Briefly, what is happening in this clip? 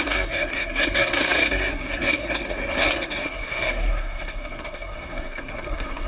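Yamaha Banshee quad's two-stroke twin engine revving up and down again and again while riding over dirt, with wind noise on the helmet microphone.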